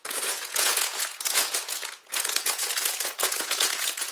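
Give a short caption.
Plastic bags of Sluban building bricks crinkling as they are handled, with small plastic bricks clattering and rattling onto a porcelain plate. The crinkling and clatter are irregular, with a few brief lulls.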